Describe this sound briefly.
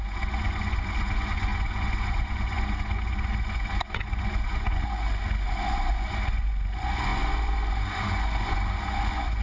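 The flat-twin boxer engine of a 2009 BMW R1200GS Adventure running steadily under load as the bike climbs a rough dirt trail, picked up by a camera mounted on the bike, with a heavy low rumble throughout.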